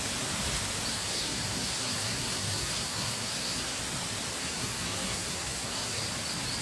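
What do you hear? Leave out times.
A shallow forest stream running over rocks, a steady rush of water.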